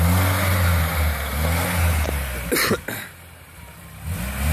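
Lada Niva's four-cylinder engine revving in three swells as the SUV moves over wet grass, easing off between them. Two short sharp sounds come close together a little past halfway.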